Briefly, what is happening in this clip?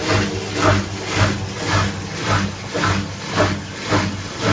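Empty Hoover WDYN 11746 PG8 washer-dryer running.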